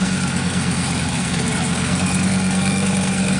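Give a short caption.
Lamborghini Gallardo's V10 engine running at a steady idle, loud.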